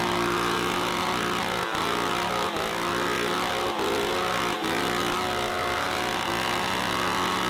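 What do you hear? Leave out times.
Several small two-stroke engines revving together.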